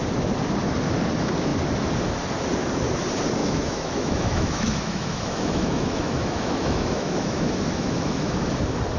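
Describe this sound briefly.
Loud, steady rushing of a flooded whitewater river's rapids, heard up close from a kayak running through them.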